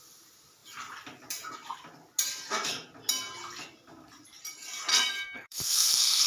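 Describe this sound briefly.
Pressure cooker whistling as its weight lifts: loud hissing blasts of steam.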